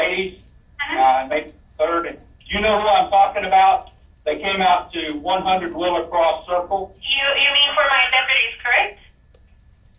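Speech heard over a telephone line: a recorded phone call, the voices thin, with the top end cut off.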